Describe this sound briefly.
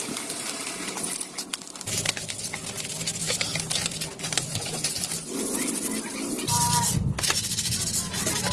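Sandpaper rubbed by hand over carved wood, a continuous scratchy rubbing.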